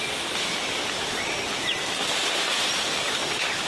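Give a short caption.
Tropical rainforest ambience.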